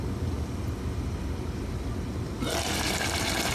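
Low rumble, then about two and a half seconds in a loud crackling hiss starts suddenly: spaghetti and meat sauce sizzling in a hot pan.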